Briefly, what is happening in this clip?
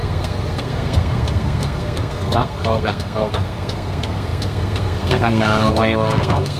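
Truck engine running steadily in the cab as it drives slowly, heard from inside.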